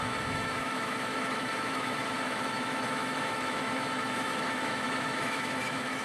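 Colchester Bantam lathe running under power, its headstock giving a steady whine of several tones over an even hum, while the tool takes a light skim cut on a spinning brass bar.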